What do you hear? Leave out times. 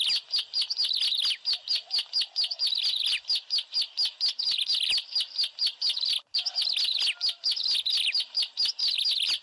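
Ciblek alang-alang, a prinia, singing loudly: fast, continuous series of sharp repeated chirping notes, broken only by brief pauses.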